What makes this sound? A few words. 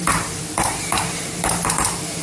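computer mouse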